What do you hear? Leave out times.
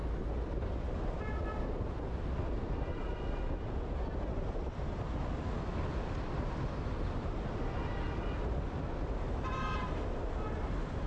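Steady city traffic and road noise, a continuous rumble and hiss, with several short car-horn toots scattered through it.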